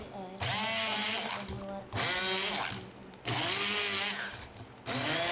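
Electric hand blender pulsed in about five short bursts in a plastic beaker, puréeing chilies, shallots and tomatoes into a spice paste; with each press the motor whines up in pitch and drops back as it is let go.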